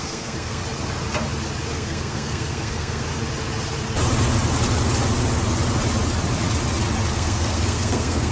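Tractor-driven multicrop thresher running steadily as soybean crop is fed into it, its drum and fan running together with the Swaraj tractor's low engine hum. The sound gets louder and fuller about four seconds in.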